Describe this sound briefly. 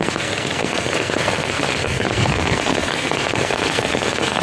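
Steady heavy rain falling on an umbrella and the wet road, a dense, even hiss of drops full of fine ticks.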